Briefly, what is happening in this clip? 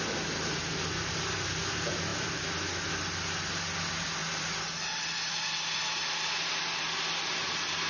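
Log band sawmill running, its blade cutting lengthwise through a large camphor log as the carriage feeds it.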